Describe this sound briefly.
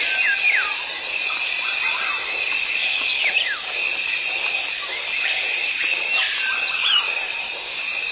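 Forest ambience: a steady, high insect drone runs throughout.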